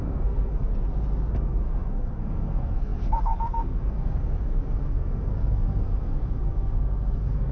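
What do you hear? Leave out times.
Cabin sound of a Nissan Navara pickup's 2.5-litre four-cylinder diesel running, with steady road rumble while driving.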